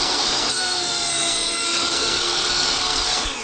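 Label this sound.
table saw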